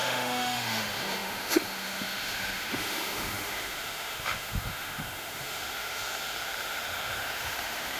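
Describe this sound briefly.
Pete N Poke RC model airplane engine throttled back on the landing approach.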